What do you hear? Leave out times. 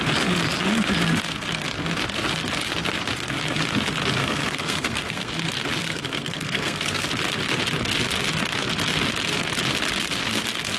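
Heavy rain pelting the windshield and roof of a moving car, heard from inside the cabin as a dense, steady patter of drops.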